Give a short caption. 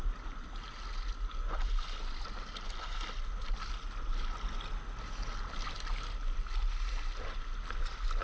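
Wind buffeting an action camera's microphone just above the sea surface, with seawater splashing and lapping against a stand-up paddleboard in irregular bursts.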